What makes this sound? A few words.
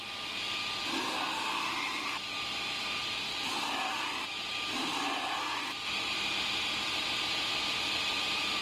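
belt grinder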